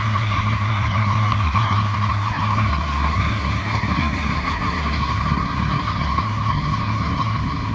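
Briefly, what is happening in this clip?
Triumph Street Triple 675's three-cylinder engine idling steadily through an aftermarket Arrow end can.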